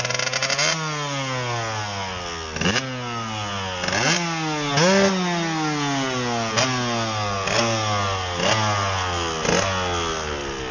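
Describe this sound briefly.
Two-stroke 125 cc motorcycle engines revving hard and falling back over and over, the pitch sweeping up with each blip of the throttle and dropping as it closes.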